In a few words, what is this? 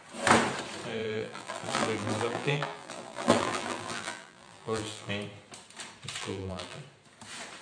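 plastic casing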